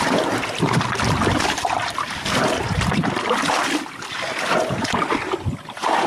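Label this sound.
water splashing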